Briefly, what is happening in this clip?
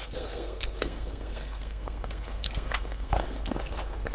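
A man chewing a mouthful of rice and buffalo innards curry, close to the microphone.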